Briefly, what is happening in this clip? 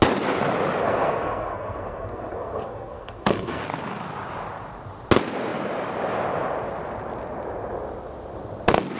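Red Rhino 'Archangel' consumer fireworks cake firing.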